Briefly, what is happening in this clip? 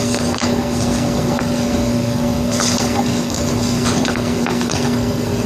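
Scattered light clicks and taps of a clear plastic cassette case and its paper insert card being handled, about ten in all, with a steady low hum underneath.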